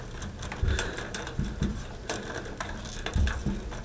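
Close-up handling noise of fingers twisting and bunching plastic-insulated fluorescent ballast lead wires together: irregular small clicks and rustles, with a few dull bumps, the loudest about three and a half seconds in.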